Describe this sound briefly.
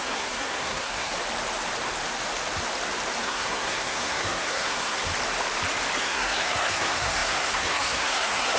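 Rushing creek water close by, a steady, even rush of a mountain stream.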